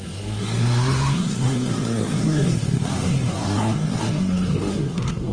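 Honda XR100 dirt bike's single-cylinder four-stroke engine revving. Its pitch climbs about a second in, then rises and falls several times as the throttle is worked.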